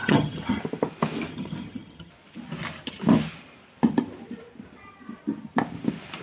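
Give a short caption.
Sharp clicks and knocks of a metal hand tool against the plastic end housing of a vacuum cleaner motor, as the lock over its new 608 bearing is pushed into place.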